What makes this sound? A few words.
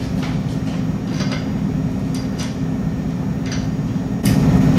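ratchet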